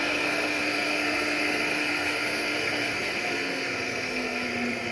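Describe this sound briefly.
CNC router spindle and dust-collection suction running steadily while the router cuts grid lines into the spoil board.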